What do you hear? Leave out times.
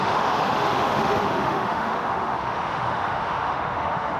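Steady highway traffic noise: tyres of passing cars hissing on the road surface, with a garbage truck's diesel engine running low underneath.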